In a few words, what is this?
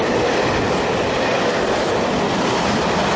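freight train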